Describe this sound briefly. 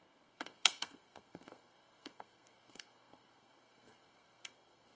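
Scattered sharp clicks and taps of plastic, glass and metal at uneven intervals, a few much louder than the rest, as a laptop display assembly is pried at with a small knife and pressed apart by hand.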